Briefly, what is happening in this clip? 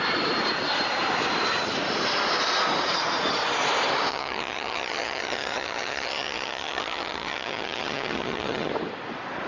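Jet airliner passing low overhead on its landing approach: a loud rushing roar with a slow, swirling sweep in its hiss.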